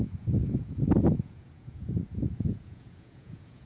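Rice plants rustling and brushing against the phone's microphone as it is moved among the stalks, in several loud, low bursts, the strongest about a second in.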